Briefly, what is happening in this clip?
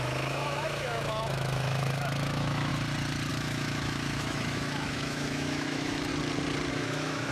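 ATV engine running, its pitch rising and falling several times over a loud steady noise.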